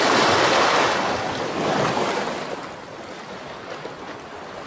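Small waves washing in on a beach, loudest for the first two seconds or so, then dying down to a faint hiss.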